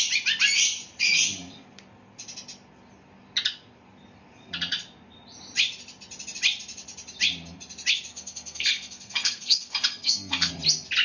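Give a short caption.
Caged long-tailed shrike singing loudly in fast, harsh chattering strings, mimicking the squabbling calls of fighting tree sparrows.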